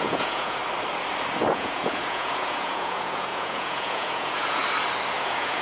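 Steady background din of truck engines idling around a fuel island, with a short knock about a second in.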